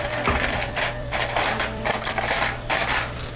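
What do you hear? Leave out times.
Irregular light clicks and clatter of cookware as a lid is fitted onto a large steaming pot.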